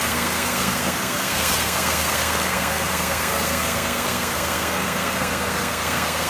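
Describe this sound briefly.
Cat 320B hydraulic excavator's six-cylinder turbo diesel engine running steadily under load while it digs in rubble and starts to swing. The low engine hum stays even throughout.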